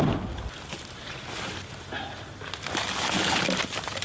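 Spruce boughs being broken off a fallen spruce: one sharp crack just after the start, then crackling and rustling of the branches, louder in the last second and a half.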